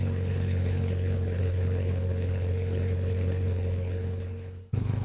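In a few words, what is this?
car exhaust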